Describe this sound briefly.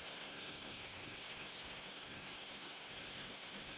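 Steady high-pitched drone of an insect chorus, crickets or cicadas, from the riverside forest, running unbroken.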